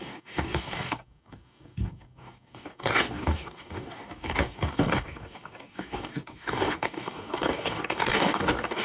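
Cardboard toy box being opened by hand: the tape seal is slit, the flaps are pulled open and the inner card sleeve and plastic tray are slid out, with irregular scraping, tearing and crinkling of card and plastic and many small clicks, busier in the second half.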